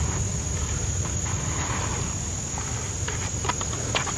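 Insects droning on one steady, high, unbroken tone, with a few faint clicks near the end.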